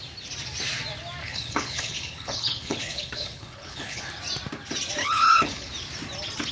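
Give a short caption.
Baby monkeys giving high, arching squeals.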